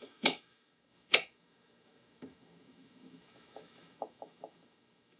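A 12-volt toggle switch snapped back and forth, two sharp clicks about a second apart, followed by a softer click and a few faint ticks and taps as fingers handle the switch in its plastic mount.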